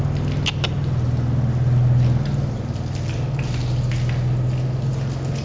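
Steady low machine hum with water running, typical of an equine water treadmill's pump, and two sharp clicks about half a second in.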